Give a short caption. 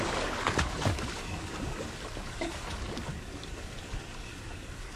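Water lapping and slapping against the hull of a drifting fishing boat, with many sharp, irregular clicks and ticks.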